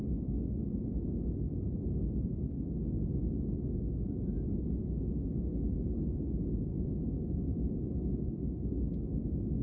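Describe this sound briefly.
Steady cabin noise inside an Airbus A320-232 climbing after takeoff: a dense low roar from its IAE V2500 turbofan engines and the airflow over the fuselage, with a faint steady hum above it.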